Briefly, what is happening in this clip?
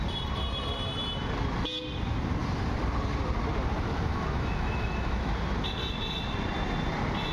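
Dense city traffic: engines running and road noise close by, with many short horn toots from surrounding vehicles scattered throughout.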